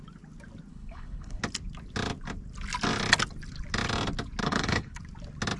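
Water sloshing and slapping against the hull of a small outrigger boat, in a few surges about two and a half to four and a half seconds in, with scattered small knocks and clicks.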